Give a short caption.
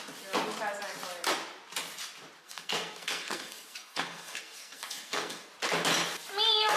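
Playing cards being passed and set down on a tabletop in quick succession.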